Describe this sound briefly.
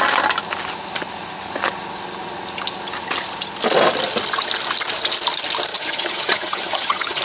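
12-inch wet lapidary drop saw cutting through petrified wood: a steady motor hum with scattered clicks and knocks.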